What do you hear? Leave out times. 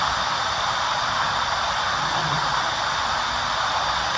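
Steady static hiss from a camcorder playing back videotape through its small built-in speaker.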